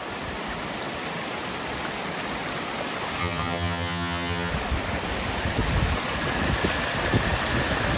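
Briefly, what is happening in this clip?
Floodwater rushing and churning as it pours over a dry stone wall and across rough ground: a steady rush of white water from run-off off rain-saturated fields. Low gusty bursts come and go underneath.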